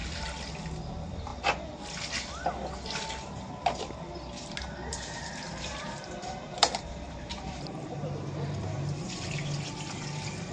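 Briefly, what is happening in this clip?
Water poured from a plastic mug onto dry planter soil and the mug dipped back into a bucket of water, splashing and trickling, with a few sharp knocks scattered through.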